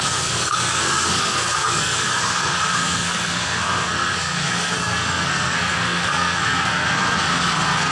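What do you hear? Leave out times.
Steady hiss of gas burners firing in a rotisserie grill cabinet, with a low hum underneath and a few light ticks.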